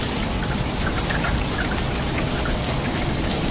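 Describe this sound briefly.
Steady heavy rain falling on rainforest foliage, with many close individual drops striking leaves as short sharp ticks over an even wash of rain.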